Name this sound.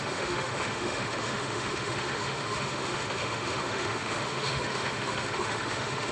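tractor engine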